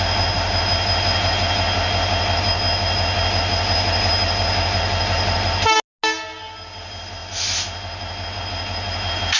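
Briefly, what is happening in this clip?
EMD GT46MAC (WDG-4) diesel locomotive's 16-cylinder two-stroke 710 engine humming at standstill.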